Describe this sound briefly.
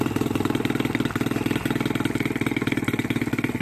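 Johnson 9.9 hp Sea-Horse two-stroke, two-cylinder outboard running steadily on a stand, fed cooling water from a garden hose at the lower unit.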